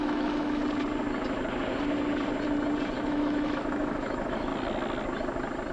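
Steady engine drone of harbour ship machinery with a held low hum, fading over the last couple of seconds.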